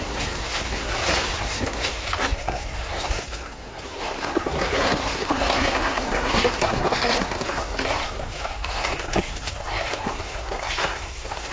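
Shallow river water splashing and sloshing around a person wading through it, in uneven bursts.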